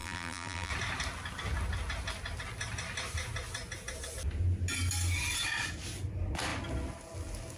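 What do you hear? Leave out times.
Kitchen handling sounds at a cast-iron flat griddle: a few sharp clinks and knocks of a plate and pan, over a soft steady hiss.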